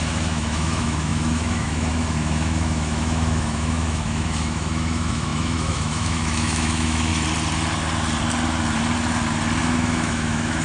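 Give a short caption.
Steady low mechanical hum with several pitched tones, like a motor running.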